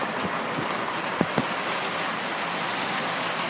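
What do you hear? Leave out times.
Model train running on the layout.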